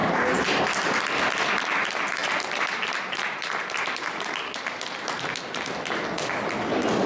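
Audience applauding, a dense patter of hand claps that begins about half a second in and thins out toward the end.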